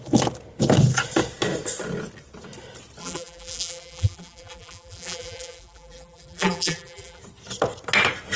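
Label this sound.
metal parts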